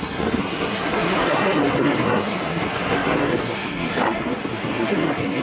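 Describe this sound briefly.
Ocean surf breaking in lines and washing up a sandy beach, a continuous rush that swells and eases as each wave comes in. Wind buffets the microphone underneath.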